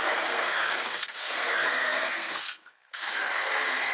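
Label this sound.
cordless drill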